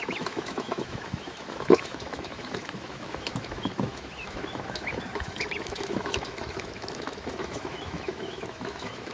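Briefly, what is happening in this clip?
Ducklings splashing and dabbling in water in a stainless steel bowl, with many small clicks and taps and short, soft peeps.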